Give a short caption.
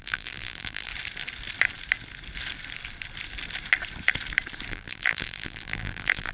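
Skis running through deep powder snow on a steep descent, a steady rushing hiss broken by many sharp clicks and knocks.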